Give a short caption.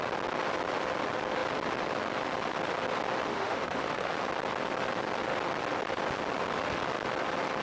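Audio carried over a weak 10 mW analog FPV video link from a model plane in flight.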